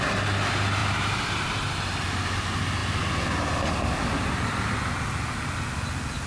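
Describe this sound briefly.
A vehicle passing by.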